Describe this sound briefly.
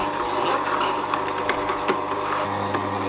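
Omega Juice Cube 300S horizontal slow juicer running at maximum pressure, its motor and gear drive humming steadily as the auger crushes iceberg lettuce and celery. A few sharp clicks stand out over the hum.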